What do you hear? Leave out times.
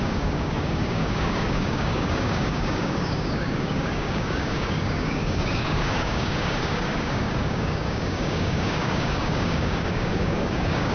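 Steady rush of ocean surf and wind, with a few faint, short high chirps now and then.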